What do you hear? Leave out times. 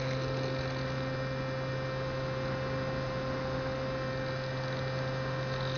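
Electric motor and pusher propeller of a Skywalker 1900 foam RC plane, heard through the onboard camera: a steady whine of several tones.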